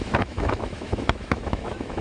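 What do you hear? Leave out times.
Moving train heard at an open carriage window: wind rushing over the microphone, with the coach's running noise and many irregular sharp knocks and clatters.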